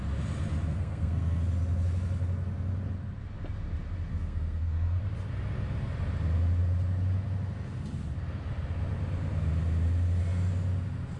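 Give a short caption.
Scania S650's V8 diesel engine running as the truck moves through slow traffic.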